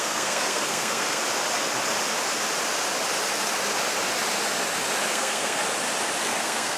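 Horcones River water rushing over granite boulders and small falls: a steady, even rush with no breaks.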